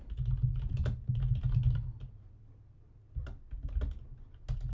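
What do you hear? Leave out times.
Typing on a computer keyboard.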